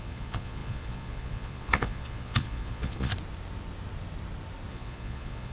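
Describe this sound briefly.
A few faint, scattered computer keyboard key presses and clicks while text is deleted and pasted.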